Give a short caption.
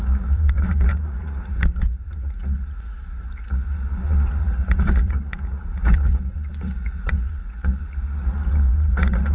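A double sculling shell being rowed, heard from its hull: water rushing along the boat under a heavy low rumble, with sharp clicks and clunks from the oars turning in their oarlocks.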